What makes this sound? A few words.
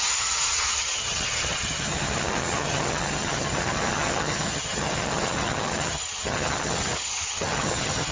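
angle grinder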